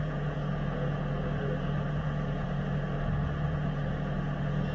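An engine idling steadily, an even hum with no revving.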